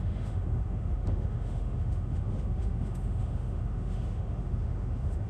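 Steady low rumble of a car's interior, with a sharp click at the very start and a few faint light touches as fingers work close to the microphone.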